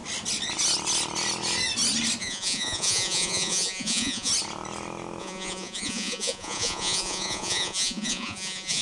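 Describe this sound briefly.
Male koala bellowing: a long run of rasping, snore-like breaths in alternating with deep, belching grunts out, in a steady rhythm.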